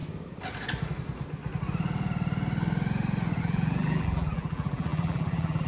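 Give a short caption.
Motorcycle engine running as the bike pulls away and rides along, its low note pulsing steadily.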